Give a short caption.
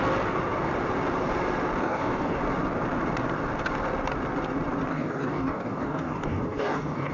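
A car driving along a road, its engine and road noise heard from inside the cabin through a dashcam's microphone.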